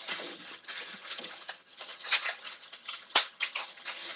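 Bubble wrap crinkling and crackling irregularly as it is unwrapped by hand, with a sharp click about three and a half seconds in.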